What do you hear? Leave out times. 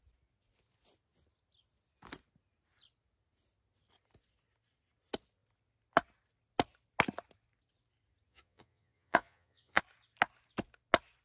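Kindling being split from a block of wood on a wooden chopping stump.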